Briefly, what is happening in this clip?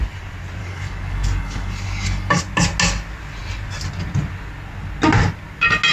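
Wooden spatula stirring vegetables in a wok, knocking against its sides a few times.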